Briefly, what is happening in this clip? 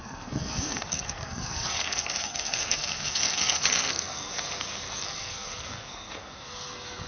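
Small RC plane's Speed 400 brushless electric motor and propeller running up with a high whine as the plane takes off.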